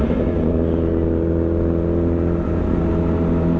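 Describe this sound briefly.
Sport motorcycle engines running steadily while riding along a road, over steady road and wind noise.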